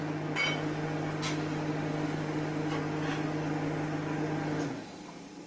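A steady electrical machine hum that winds down with a falling pitch and stops about four and a half seconds in. A sharp click comes just under half a second in, and a fainter tick a little later.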